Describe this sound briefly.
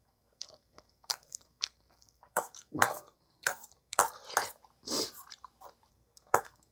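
Close-up eating sounds: a man chewing mouthfuls.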